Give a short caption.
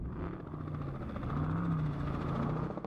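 Trophy Truck engine running hard at high revs while racing.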